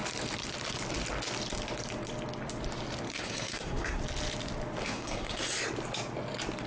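A person chewing sauce-coated fried chicken, with irregular crisp crunches and crackles as the crust breaks.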